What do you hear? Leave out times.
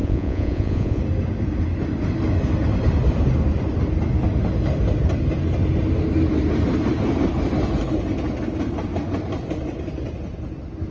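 Freight train of autorack cars rolling past close by: a steady, loud rumble of steel wheels on the rails with a rapid clacking of the wheels.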